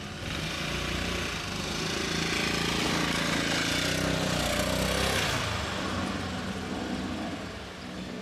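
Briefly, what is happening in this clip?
Electric commuter train rolling slowly along the track.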